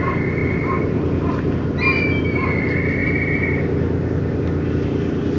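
Two long, high-pitched animal calls, each held for a second or two and falling slightly in pitch, with a few faint short chirps between them, over a steady low rumble.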